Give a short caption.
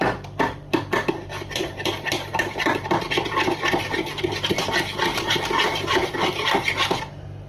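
A utensil stirring briskly in a bowl, mixing microwaved food, with rapid clicks and scrapes against the bowl's sides.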